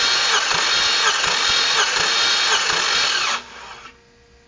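Starter motor cranking a salvage-yard GM LS V8 over without it firing, during a compression test of its weak cylinder. A steady whir with a regular beat from the compression strokes, cutting off suddenly about three and a half seconds in.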